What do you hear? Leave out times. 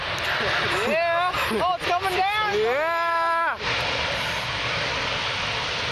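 Boeing 737-800's CFM56 jet engines running loud and steady as the airliner rolls out on the runway after landing, a constant rushing noise.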